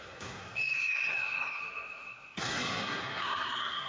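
Referee's whistle blowing one long, steady blast, then a loud slap of a hand striking a volleyball about two and a half seconds in, echoing around a large sports hall, with a sharp second hit of the ball near the end.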